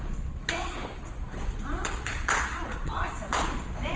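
Indistinct voices in a large room, with several sharp taps or clicks; the loudest comes about two and a half seconds in, and another near the end.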